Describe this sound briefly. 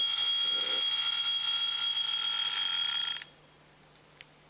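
Vintage Angelus Swiss mechanical wind-up alarm clock's alarm going off, ringing steadily at one unchanging pitch.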